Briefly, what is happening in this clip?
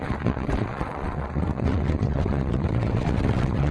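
Wind rushing over the microphone of a phone filming from a moving vehicle at highway speed, over a steady low rumble of road noise.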